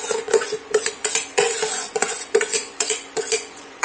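Steel spoon scraping and knocking against a steel tin and a stainless steel bowl while scooping out a crumbly cooked semolina and mawa mixture. There are many irregular clinks, and the bowl rings faintly after the knocks.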